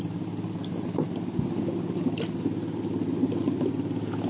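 A small boat engine running steadily at a low, even speed, with a sharp knock about a second in.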